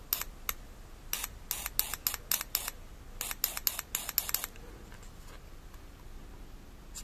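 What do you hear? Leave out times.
Fuel injector clicking rapidly as it is pulsed electrically to flush it clean, spraying through its nozzle: runs of fast, even clicks with short pauses between.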